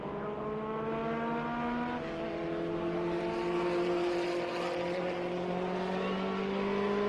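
1960s historic formula racing car's engine accelerating hard, its revs climbing, dropping sharply once about two seconds in at an upshift, then climbing steadily again.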